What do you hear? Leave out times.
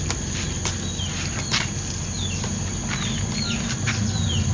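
Garden ambience: an insect's steady high-pitched trill throughout.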